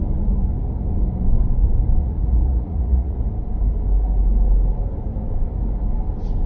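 Car driving, heard from inside the cabin: a steady low engine and road rumble, with a brief sharp click near the end.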